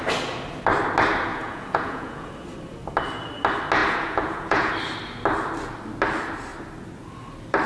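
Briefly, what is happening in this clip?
Chalk tapping and scraping on a blackboard while writing and drawing: irregular sharp taps.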